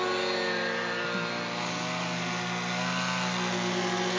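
Radio-controlled model airplane engine running at a steady pitch as the plane flies low past.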